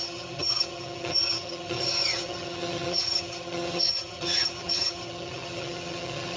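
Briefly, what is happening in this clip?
Table saw running steadily while thin walnut strips are crosscut to length.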